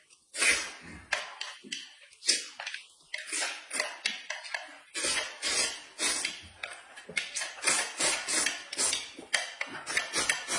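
Close-up eating noises: noodles slurped and chewed straight off a plate, with chopsticks tapping and scraping the plate, in a rapid, irregular run of short sharp mouth sounds.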